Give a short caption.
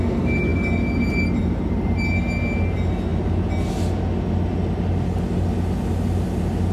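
Amtrak passenger train pulling in alongside the platform.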